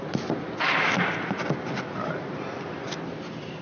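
Close handling noise: two sharp clicks, a short rustle about half a second in, then two more clicks, over low steady room tone.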